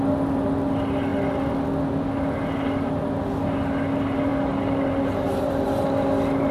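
Small boat outboard motor running with an even hum.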